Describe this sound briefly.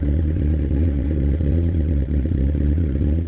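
Sport bike's straight-piped exhaust, very loud.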